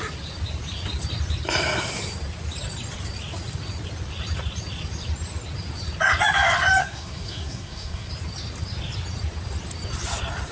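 A rooster crows once, about six and a half seconds in, a short pitched call that is the loudest sound here. Faint brief rustles and a steady low hum sit underneath.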